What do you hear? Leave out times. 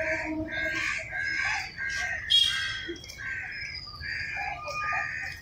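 Birds calling and chirping all through.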